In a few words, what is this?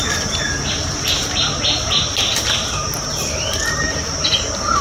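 insects and birds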